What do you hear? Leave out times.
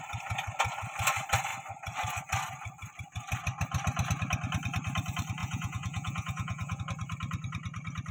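Quick two-wheel hand tractor's single-cylinder diesel engine running under load as its cage wheels pull through a wet paddy, cutting furrows.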